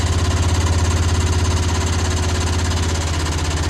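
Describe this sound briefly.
A machine runs steadily with a deep hum and a rapid rattle.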